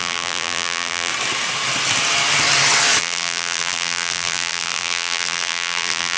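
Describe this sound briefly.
TOMIX model E259 Narita Express train running on its track.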